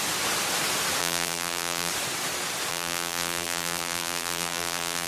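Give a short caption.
Small waterfall splashing steadily into a shallow pool: a constant, even rush of falling water.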